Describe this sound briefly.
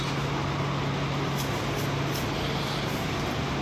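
Steady background noise.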